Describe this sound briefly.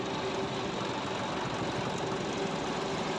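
John Deere 5405 tractor's diesel engine running steadily while driving along the road, heard close up from the driver's seat.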